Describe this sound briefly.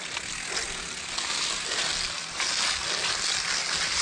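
Mountain bike riding over a rough, rutted dirt trail: tyres rolling on dirt, with frame and chain rattling and scattered knocks.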